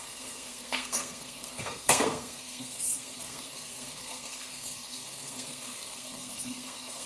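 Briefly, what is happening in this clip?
Dishes being washed at a kitchen sink: tap water running steadily, with scattered clinks and clatters of dishes and cutlery.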